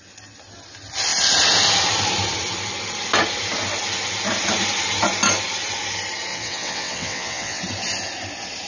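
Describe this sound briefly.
Hot oil sizzling with a tempering of dried red chillies, green chillies and garlic in a steel pan, with a few sharp metal clinks.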